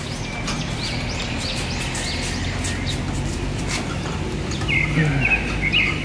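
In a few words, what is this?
bird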